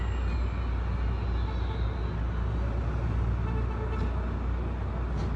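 Truck engine running with a steady low rumble, mixed with faint voices in the background.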